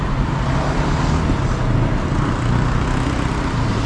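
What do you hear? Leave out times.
Road traffic going by steadily, cars passing one after another.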